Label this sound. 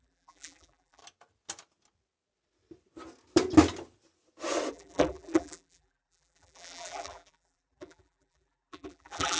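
drill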